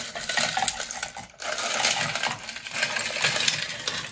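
Ice cubes poured from a measuring jug into a glass pitcher of horchata, clattering and clinking against the glass and each other, with a brief break about one and a half seconds in.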